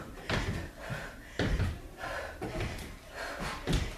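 Feet thudding down on a hardwood floor during tabletop kicks: a run of dull thuds, about one a second.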